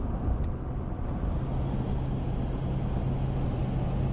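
Steady road and engine noise heard from inside a moving four-wheel-drive vehicle, with a low steady drone joining in about one and a half seconds in.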